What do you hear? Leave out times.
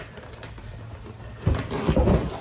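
Snack packaging being handled: irregular rustling, crinkling and light clicks of small cardboard snack boxes and plastic-wrapped packets being opened and sorted.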